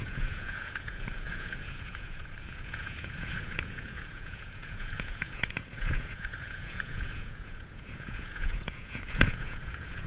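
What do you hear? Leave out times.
Specialized Kenevo electric mountain bike riding fast down a gravel trail: tyres rumbling over the surface and wind on the microphone, with a steady high-pitched whine. Sharp knocks and rattles come as the bike hits bumps.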